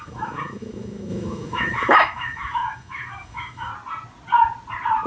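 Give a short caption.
Small dog barking at dogs on a television.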